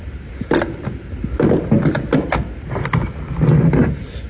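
A string of sharp knocks and clunks, about seven in all, of tools and wooden joists being handled as someone shifts about in an attic, with a short muffled low sound about three and a half seconds in.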